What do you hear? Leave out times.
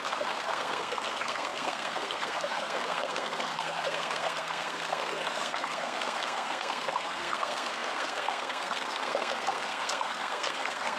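Stream water running steadily, a continuous rushing babble.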